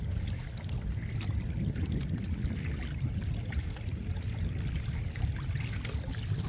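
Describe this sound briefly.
Water trickling and splashing along the hull of a small sailboat moving through the water in a light wind, over a steady low rumble.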